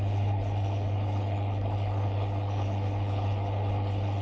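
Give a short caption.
Engine running steadily at one unchanging pitch.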